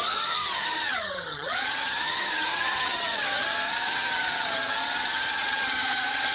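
Brushless motors and propellers of a GEPRC CineLog35 cinewhoop FPV drone whining in flight, the pitch rising and falling with the throttle. Just before one and a half seconds in, the throttle drops briefly and the pitch sinks, then it climbs back and holds fairly steady.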